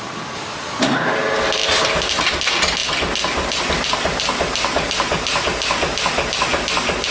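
Mechanical power hammer forging a red-hot steel bar, its ram striking in rapid, even blows at about three a second with a low thud under each. The blows start about a second in, after a steady rumble of shop noise.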